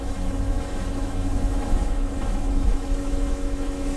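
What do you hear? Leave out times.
A boat's 50 hp outboard motor running steadily at cruising speed, an even drone over a heavy low rumble.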